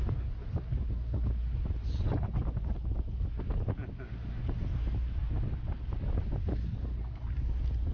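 Wind buffeting the microphone on the open deck of a moving ferry, with frequent crackles, over a steady low rumble of the boat's engine and rushing water from its wake.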